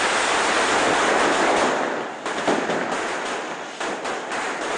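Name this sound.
firecracker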